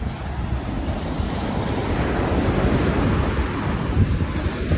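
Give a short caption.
Small sea waves breaking on the shore and washing up the sand, a steady rushing surf that swells and eases, with wind buffeting the microphone.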